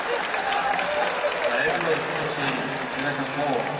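A man's voice speaking, with no other clear sound besides it.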